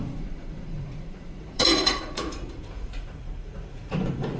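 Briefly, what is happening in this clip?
LG convection microwave oven.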